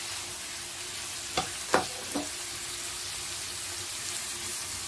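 Chopped courgettes sizzling in a wok on a hot tomato, onion and ginger masala, a steady frying hiss. About one and a half seconds in come three sharp knocks against the pan, the middle one the loudest.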